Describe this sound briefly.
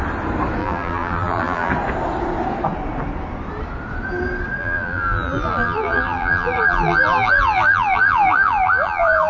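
Emergency vehicle siren over city street noise. It first climbs in pitch.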